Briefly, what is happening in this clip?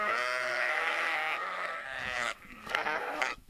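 Flock of sheep bleating, many voices overlapping in a near-continuous chorus of wavering calls with short pauses between them.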